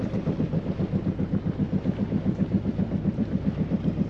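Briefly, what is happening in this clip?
Fishing boat's engine running at low speed with a steady, pulsing beat.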